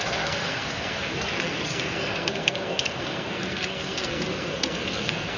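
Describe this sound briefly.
Speed skating arena crowd cheering, many voices together, as skaters cross the finish line. Scattered sharp clicks sound through the din.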